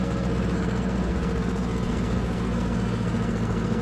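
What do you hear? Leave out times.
Farm tractor engine running steadily while pulling a trailer loaded with stones.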